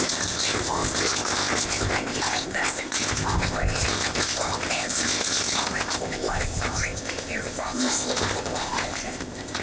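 Close-up crunching and chewing of Doritos tortilla chips with an open mouth, a dense run of crackly crunches that goes on all through.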